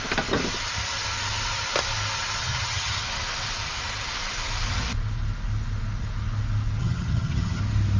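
Beef patties sizzling in a hot pan, with a few sharp clicks near the start. About four and a half seconds in, the sizzle cuts off abruptly and a steady low hum of an idling vehicle engine takes over.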